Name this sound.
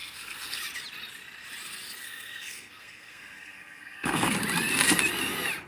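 RC car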